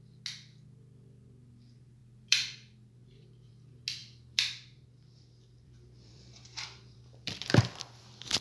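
Scattered short, sharp clicks and rustles, then a cluster of knocks and rustles about seven and a half seconds in as a table lamp and its cord are handled close by. A low steady hum runs underneath.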